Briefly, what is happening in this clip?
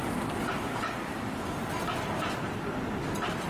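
City street traffic.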